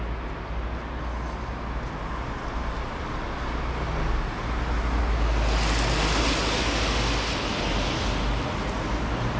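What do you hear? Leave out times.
Road traffic on a city street: a steady low rumble of engines and tyre noise.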